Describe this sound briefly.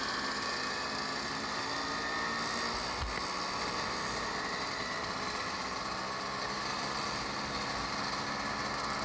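Vespa scooter engine running under way, heard from on board the moving scooter.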